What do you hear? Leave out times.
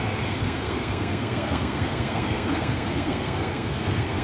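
Loud, steady rush of river water pouring over a weir and waterfall.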